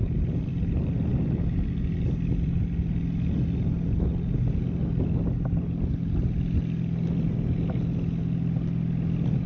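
Steady wind rush buffeting the microphone of a rider towed aloft under a parasail, a rough low rumble with a constant low hum under it.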